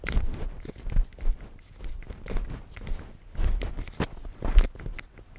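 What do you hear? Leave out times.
A cat's paws crunching through snow in irregular soft steps, picked up close from a camera worn on the cat, with knocks as the camera jostles.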